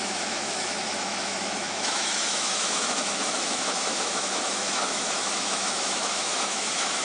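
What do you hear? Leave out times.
Truck-mounted borewell drilling rig running steadily.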